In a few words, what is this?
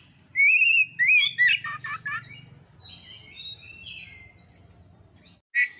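magpie-robin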